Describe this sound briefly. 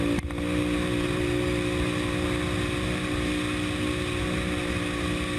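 Can-Am (Bombardier) quad's engine running hard at high, steady revs, its note dipping and climbing back several times as the throttle is eased and reopened.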